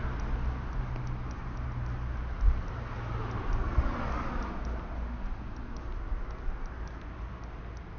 Sandridge, Port Melbourne VIC, Australia - Academy of Design, sounds outside
A recording taken outside of the Academy of Design--an institution concerned with developing visual communication skills that's surrounded by sound.
18 July 2013, ~10:00